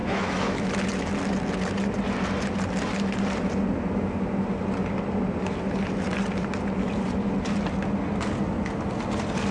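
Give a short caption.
Tissue paper and a gift-ribbon bow crinkling and rustling in irregular bursts as a tiny kitten pounces and scrabbles through them, over a steady low hum.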